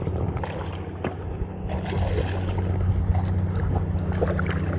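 A hooked bass splashing at the water's surface as it is brought to the bank and scooped into a landing net, heard as scattered irregular splashes and knocks over a steady low hum.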